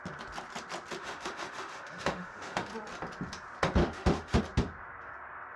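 Rapid knocking on a door, about six raps a second, building about three and a half seconds in to five loud bangs, then stopping suddenly, over a steady hiss.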